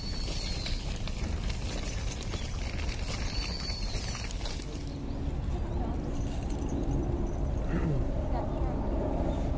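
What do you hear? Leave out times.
Footsteps crunching steadily on a gravel and sand courtyard while walking, over a low wind rumble on the microphone. Short high chirps come through now and then.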